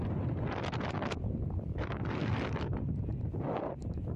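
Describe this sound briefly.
Strong wind buffeting the phone's microphone: a loud, continuous low rumble.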